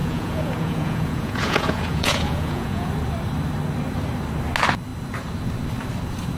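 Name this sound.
catcher's mitt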